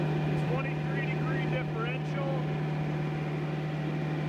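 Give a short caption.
Thermo King SB-210 trailer refrigeration unit running steadily, its diesel engine and compressor giving a constant deep hum with steady higher tones, the unit cooling strongly.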